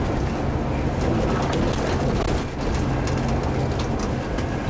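Engine and road noise inside a moving truck cab: a steady low engine hum under tyre and road rumble, a little louder for a moment about a second in.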